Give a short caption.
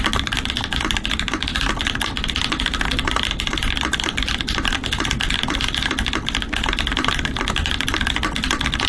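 Fast, continuous typing on a custom mechanical keyboard (Scarlet TKL with a top-mounted aluminium full plate, oiled Pewter switches, JTK keycaps).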